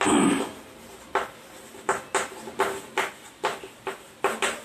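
Chalk writing on a blackboard: an uneven run of short taps and scrapes, about two or three a second, as letters are written. A brief louder sound comes right at the start.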